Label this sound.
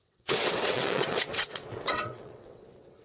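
gunshot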